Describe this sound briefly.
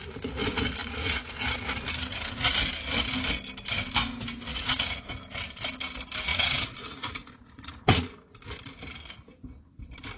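Handled nut being turned down the threaded rod of a homemade clutch compressor, pressing the cover of a Polaris primary clutch down against its spring.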